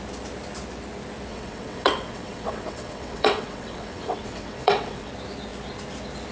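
Three light clinks about a second and a half apart, with fainter ticks between, as a stainless steel milk pitcher pours steamed milk into a ceramic cup, over a low steady hum.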